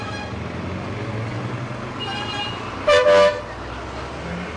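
Street traffic with a steady engine rumble, and a vehicle horn honking loudly about three seconds in, just after a fainter, higher tone.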